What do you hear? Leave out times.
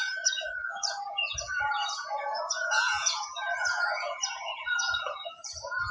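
A chorus of songbirds chirping and singing, with many short calls and gliding phrases overlapping without a break.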